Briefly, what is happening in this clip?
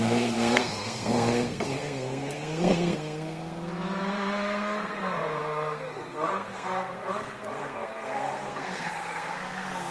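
Peugeot 205 rally car's four-cylinder engine revving hard through a cone slalom. Its pitch falls sharply under braking and climbs again under acceleration several times.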